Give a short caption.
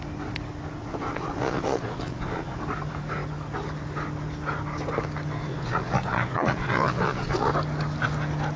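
A goldendoodle and a Bernese mountain dog puppy play-fighting, panting, with scattered sharp short sounds from the scuffle.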